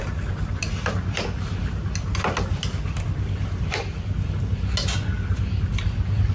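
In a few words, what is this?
knocks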